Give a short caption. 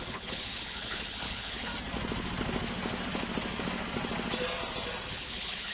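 Stationary diesel engine running steadily, driving a belt-driven circular saw blade through sengon (albasia) logs. The high cutting noise of the blade in the wood comes and goes over several passes, above the engine's even pulsing.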